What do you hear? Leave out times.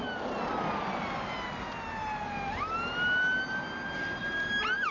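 Fiat Ducato ambulance siren sounding as it passes, over engine and road noise.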